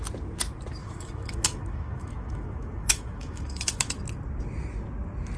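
Scattered sharp metallic clicks, bunched a little past the middle, as a cheap padlock is handled and its shackle and locking mechanism are worked to test whether it still locks after being forced open. A low rumble of handling noise runs beneath.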